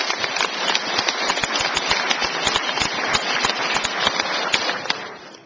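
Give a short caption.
Audience applauding.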